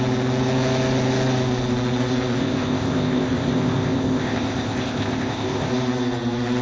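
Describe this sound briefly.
Micro hexacopter's six Turnigy 1811 brushless outrunner motors and propellers running close to the onboard camera's microphone, a loud steady whirring whose pitch wavers up and down.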